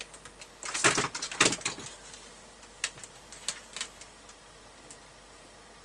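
Handling noise as an external speaker lead is plugged into the back of a CB radio: a cluster of knocks and rustling about a second in, then a few light, separate clicks.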